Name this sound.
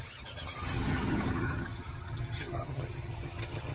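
car engine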